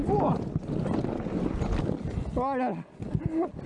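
Vitus Sommet 29 enduro mountain bike descending fast over loose rock and gravel: tyres crunching, the bike rattling and knocking over the stones, with wind rushing over the microphone. A short exclamation, "oh là là", comes near the end.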